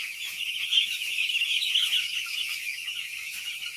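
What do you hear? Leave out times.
A flock of hundreds of five-day-old broiler chicks peeping together in one dense, continuous, high-pitched chorus.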